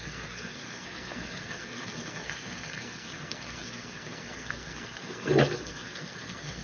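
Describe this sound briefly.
Tomatoes and spices frying in bubbling oil in an aluminium karahi, a steady sizzle.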